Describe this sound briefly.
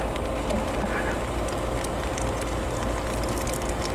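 Screwdriver prying at an old hurricane hinge on a camper hatch.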